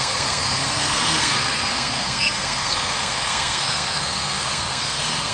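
Home-built quadcopter's electric motors and propellers buzzing in flight, a steady sound with faint shifts in pitch.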